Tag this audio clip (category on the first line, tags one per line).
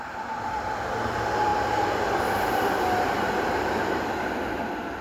Soundscapes > Urban
Drive-by
field-recording
Tram